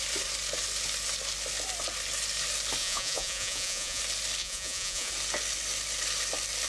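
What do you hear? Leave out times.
Sliced onion sizzling in hot oil in a pot as it is sweated until translucent, with scattered light clicks.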